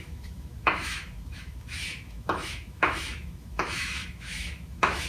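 Chalk drawing short vertical lines on a blackboard: about half a dozen strokes about a second apart, each starting with a tap and trailing off in a scratchy hiss.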